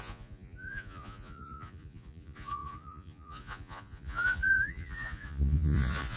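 A bird's thin whistled calls, a string of short wavering notes with the longest, rising one near the end, over light footsteps and rustling in dry grass and leaves. A low thump comes about five and a half seconds in.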